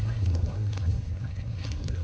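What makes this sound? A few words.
car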